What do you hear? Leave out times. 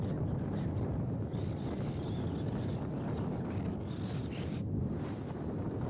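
Wind rushing hard over the microphone from a moving pickup truck, with the truck's road and engine noise beneath.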